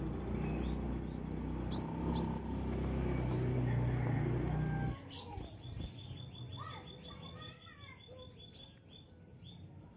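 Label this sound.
sunbird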